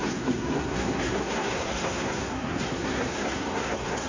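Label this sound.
freight train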